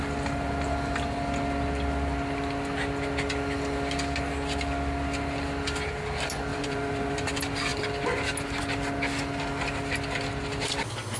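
Cairn terriers moving about on a wooden deck, with scattered light clicks of claws on the boards over a steady machine hum. The hum stops shortly before the end.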